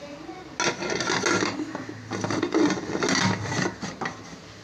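Deepam pressure cooker's metal lid being fitted on and twisted shut: a series of metal clanks and scrapes over about three seconds, starting about a second in.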